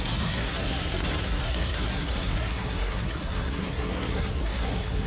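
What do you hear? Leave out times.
Thunderbird 1's rocket engine firing at launch.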